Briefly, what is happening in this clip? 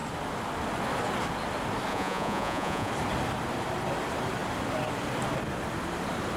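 Busy city street ambience: steady road traffic with the voices of people nearby.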